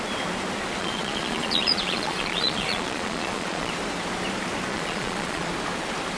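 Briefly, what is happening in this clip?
Steady rush of flowing water.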